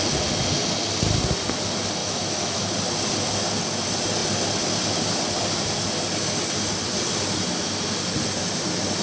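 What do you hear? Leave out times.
Steady hiss of background room noise.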